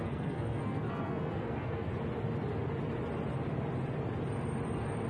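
Steady street traffic noise: a continuous rumble with the hum of idling vehicle engines.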